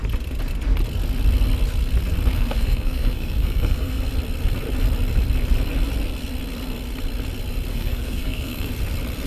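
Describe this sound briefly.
2018 Norco Range full-suspension mountain bike descending dirt singletrack.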